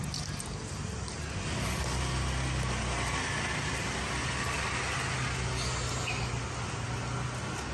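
A steady low rumble, with a few faint clicks and crunches of sulcata tortoises biting into raw guava.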